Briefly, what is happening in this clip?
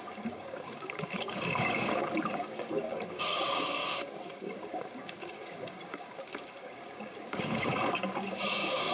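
Scuba diver breathing through a regulator underwater, heard through the camera's waterproof housing.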